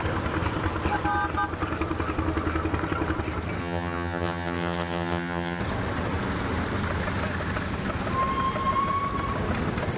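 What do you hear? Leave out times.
Miniature steam road engines, a scale steam wagon and small traction engines, running past in a steady procession.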